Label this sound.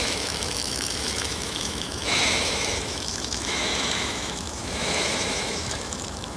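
rustling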